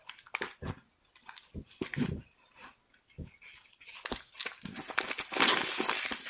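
Hands handling and opening a burlap drawstring pouch: scattered rustles and light knocks of fabric, then denser crinkling rustle for the last two seconds or so.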